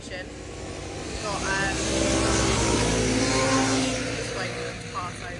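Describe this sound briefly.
Racing motorcycles lapping a circuit on a track day, their engine note rising as they come closer and fading again as they ride away.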